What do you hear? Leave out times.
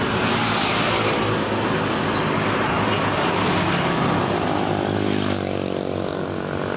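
Motorcycle engine running with passing road traffic; the engine tones rise and fall several times.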